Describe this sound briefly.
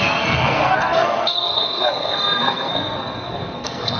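Basketball game sounds in a gymnasium: a ball bouncing on the court and players and coaches calling out, echoing in the large hall.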